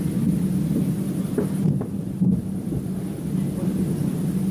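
Distant aerial fireworks shells bursting: three booms in quick succession about two seconds in, the second loudest, over a steady low rumble.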